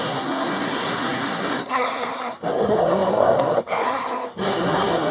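A man blowing warm breath in long, steady exhales, close up, onto a small bird's feet to thaw them off the frozen metal fence rail. The breaths are separated by short pauses, about five in all.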